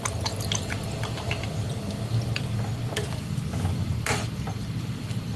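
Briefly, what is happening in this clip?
Chicken broth heating in a wok on a stove.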